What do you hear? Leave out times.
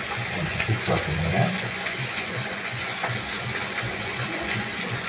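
Sliced onions and green chillies sizzling in hot oil in a pan, with a spatula now and then scraping and clicking against the pan as they are stirred.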